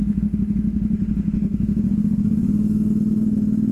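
Motorcycle engine running with an even, pulsing beat, then revving up a little about two and a half seconds in as the bike pulls away into a slow turn.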